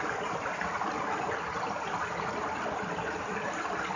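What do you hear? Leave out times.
Small rocky stream running over boulders in little cascades: a steady, unbroken rush of splashing water, with a steady high hiss over it.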